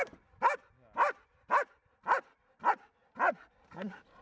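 German Shepherd barking steadily at the helper in the hiding blind, nine sharp barks about two a second, each falling slightly in pitch: the bark-and-hold of protection training.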